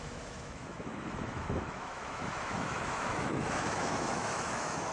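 Wind buffeting the microphone in strong gusts. The rush builds about a second in and stays loud through the rest.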